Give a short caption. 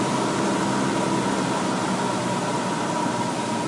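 Cessna 172's 180-horsepower upgraded engine and propeller droning steadily under a layer of airflow hiss, heard inside the cockpit on final approach.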